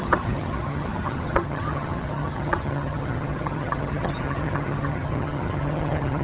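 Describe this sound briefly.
Outdoor ambience beside a railway line.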